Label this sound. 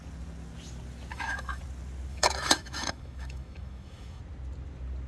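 pot lid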